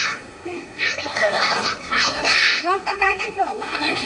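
Children's high-pitched voices calling out and chattering in about four bursts.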